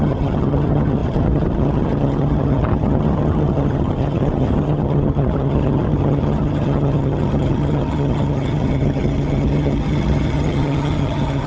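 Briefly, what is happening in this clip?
Wind rushing and buffeting over the camera microphone while riding a gravel bike.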